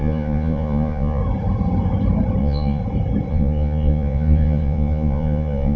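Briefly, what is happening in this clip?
A large container ship passing close by: a steady low rumble from its engines with a hum of several steady tones from its machinery over it.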